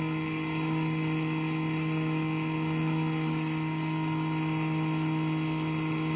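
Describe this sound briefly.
An FPV model airplane's motor and propeller running at a steady cruise throttle, picked up by the onboard camera. It makes an unchanging hum with several fixed pitches, over a rush of airflow.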